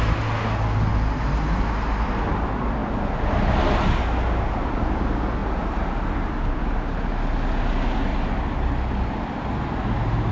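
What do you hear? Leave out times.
Road traffic: cars driving past, heard as three swells of tyre and engine noise.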